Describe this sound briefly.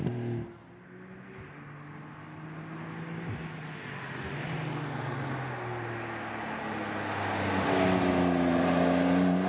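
2020 Porsche 911 Carrera 4S's twin-turbocharged flat-six under hard acceleration. Its pitch climbs repeatedly, with short breaks at the gear changes.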